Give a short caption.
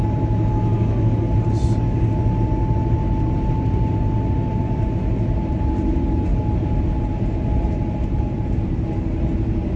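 Steady engine drone and tyre noise inside a moving vehicle's cabin, with a low hum and a higher whine that slowly drops in pitch.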